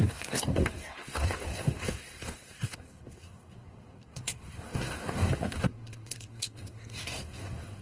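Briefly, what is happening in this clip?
Knocks, thunks and rustling of things being handled in the back of a car, with keys jangling and doors thudding.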